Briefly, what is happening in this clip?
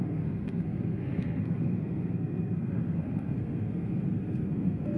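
Steady airliner cabin noise on descent to land: the low, even rumble of the jet engines and airflow heard from inside the passenger cabin, with a faint steady high tone over it.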